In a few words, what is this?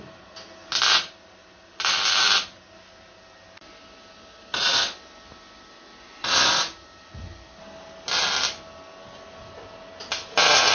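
welder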